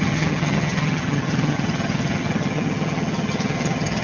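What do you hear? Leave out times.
Speedex garden tractor's small gasoline engine running steadily as the tractor is driven, with small shifts in pitch.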